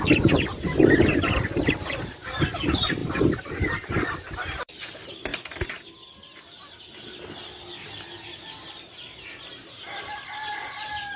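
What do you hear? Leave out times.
Japanese hagoromo budgerigars in an aviary, chattering with a steady high-pitched twittering.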